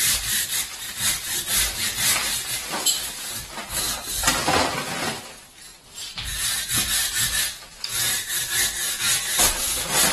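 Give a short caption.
Hand brush scrubbing soot-blackened fireplace brick in quick back-and-forth strokes, with a few short pauses.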